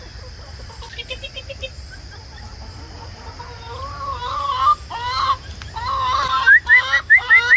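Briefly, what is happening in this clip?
Chickens clucking and squawking.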